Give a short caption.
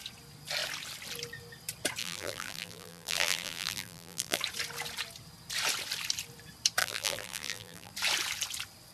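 Muddy water being scooped by hand and with a small plastic container out of a shallow earth pit and poured off.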